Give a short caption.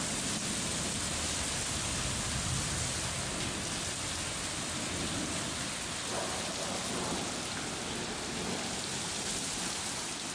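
Heavy rain pouring steadily onto pavement and roofs during a severe thunderstorm.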